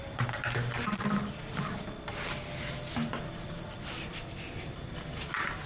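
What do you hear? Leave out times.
Plastic parts being handled: a paint bucket, PVC pipe and corrugated hose knocked and shifted, with scattered light clicks, knocks and rustling.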